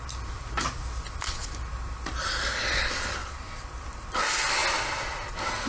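A man breathing out heavily near the microphone twice, with a few faint clicks before and a steady low hum.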